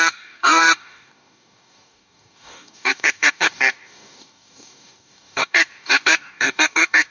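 Mouth-blown duck call sounding four long, loud quacks, then after a pause a quick run of about five short quacks and, near the end, a longer run of about ten short quacks, calling in ducks.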